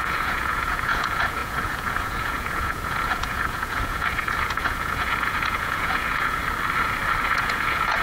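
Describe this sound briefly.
Mountain bike rolling along a dirt and gravel track.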